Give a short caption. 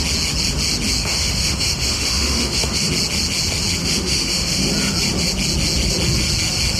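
Cicadas singing in a steady, high-pitched buzzing chorus, over a low, unsteady rumble.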